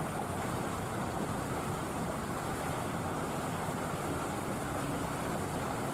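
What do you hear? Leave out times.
Steady rushing outdoor background noise.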